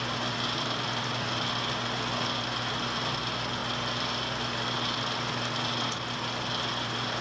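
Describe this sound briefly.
Film projector running: a steady mechanical whir with a low hum and a high whine from the motor and film transport, unchanging throughout.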